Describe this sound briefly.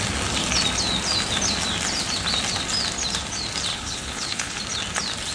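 Sliced onions sizzling in hot oil in a clay pot.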